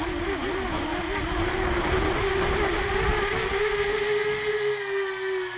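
Brushless motors and three-blade propellers of an RCExplorer Tri-Mini tricopter humming, recorded on board, with wind rushing over the microphone. The motor pitch wavers up and down with the throttle, then settles to a steadier tone as the wind noise drops away about four and a half seconds in.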